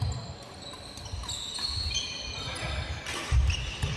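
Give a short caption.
Badminton players' court shoes squeaking and thudding on a wooden indoor court during a rally.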